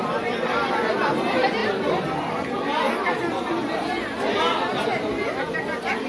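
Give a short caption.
Crowd chatter: many people talking at once in overlapping, indistinct voices.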